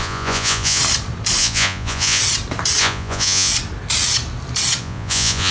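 Aerosol rattle can of VHT Roll Bar & Chassis paint hissing in short bursts, about two a second, laying down a light tack coat.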